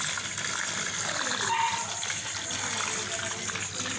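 Kitchen-sink wastewater pouring steadily from a tube into a plastic tub, with a short higher-pitched sound about two seconds in.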